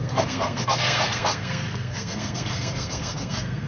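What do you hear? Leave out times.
A soft pastel stick scratching and rubbing over textured pastel paper in quick, short, repeated strokes, coming in spells with brief pauses, over a steady low hum.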